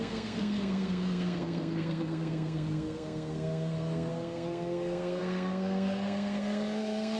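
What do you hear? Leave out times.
Fiat 600-bodied TC 850 race car lapping at speed, its small four-cylinder engine holding a high note that climbs steadily through the revs.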